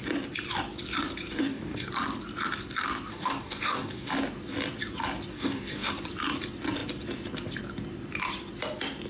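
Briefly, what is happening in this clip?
Hard clear ice cubes being bitten and chewed.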